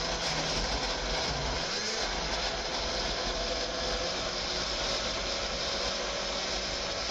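Countertop blender running steadily, its motor and blades chopping boiled tomatillos, serrano chili, garlic and cilantro into a chunky salsa.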